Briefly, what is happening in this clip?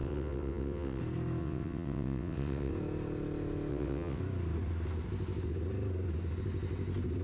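Yamaha MT-03's parallel-twin engine running loud through an SC-Project full exhaust, heard from the rider's seat. The engine note climbs and falls again and again as the bike accelerates and eases off.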